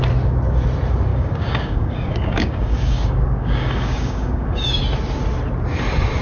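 Rustling and clicks of a magnet-fishing rope and magnet being handled, over a steady low rumble. A brief chirping animal call comes about four and a half seconds in.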